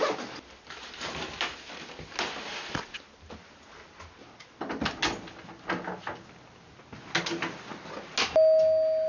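Rustling and knocking as a backpack is handled and carried, then a click and a single bell-like chime that rings out and fades over about two seconds.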